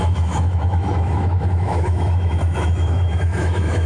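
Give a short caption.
Bay Line Railroad freight train rolling past at night, loud and steady, with a strong low drone under the noise of the railcars.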